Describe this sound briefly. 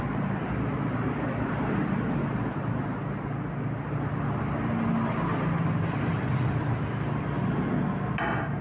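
Rolling pin rolling out laminated puff pastry dough on a granite counter.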